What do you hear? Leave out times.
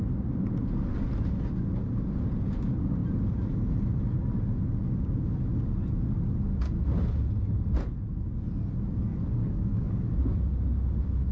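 Steady low rumble of a vehicle on the move.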